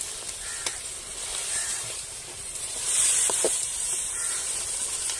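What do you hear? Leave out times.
Meat frying and sizzling in a steel karahi over a wood fire, stirred with a slotted metal spatula that knocks against the pan now and then.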